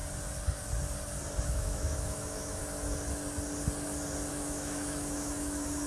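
Bosch AQT 45-14X electric pressure washer running, its motor and pump humming steadily, with the hiss of the water jet striking paving slabs.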